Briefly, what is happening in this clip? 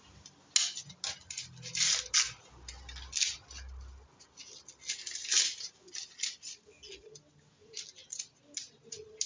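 Green husks being torn and stripped off fresh ears of corn by hand in short irregular rips.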